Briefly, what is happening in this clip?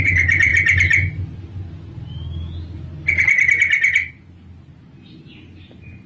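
Female yellow-vented bulbul (trucukan) calling.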